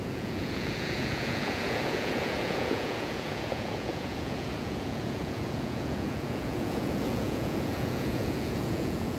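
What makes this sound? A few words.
ocean waves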